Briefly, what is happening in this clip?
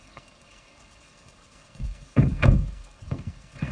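Kayak paddling: a double-bladed paddle dipping and pulling through river water in uneven strokes, with splashes and dull low thumps against the plastic hull.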